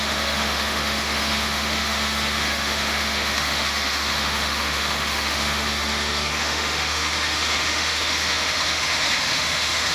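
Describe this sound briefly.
Large band sawmill running steadily, its blade cutting through a trembesi (rain tree) log, with a constant low hum under the noise of the cut.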